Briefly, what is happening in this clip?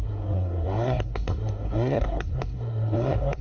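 Ford Focus RS Mk3's turbocharged 2.3-litre four-cylinder heard at the tailpipe while driving: the engine revs up and down with a run of sharp pops and crackles from the exhaust.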